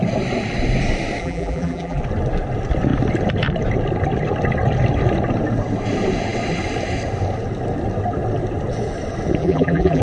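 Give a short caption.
Scuba regulator exhaust heard underwater.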